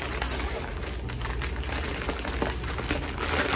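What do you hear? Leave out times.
Plastic shipping bags and packing paper crinkling and rustling as they are handled, a continuous run of small crackles.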